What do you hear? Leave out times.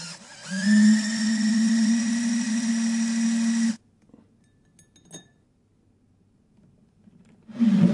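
Lego Technic Powered Up Large motors driving small homemade peristaltic pumps.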